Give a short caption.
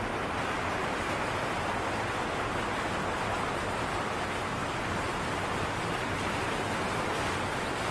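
A steady collage of layered rushing noise: waves on rocks, rushing and falling water and car road noise mixed into one dense wash, with no single event standing out.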